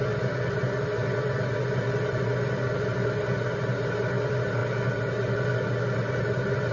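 Electric potter's wheel running at a steady speed, its motor humming evenly.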